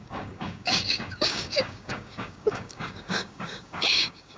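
A girl sobbing: ragged, gasping breaths with short whimpers in between, the loudest sob a little after four seconds in.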